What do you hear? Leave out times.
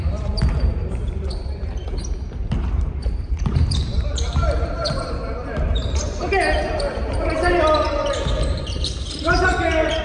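A basketball game in a large gym: the ball bouncing on the hardwood court and players calling out to each other, the voices carrying in the big hall.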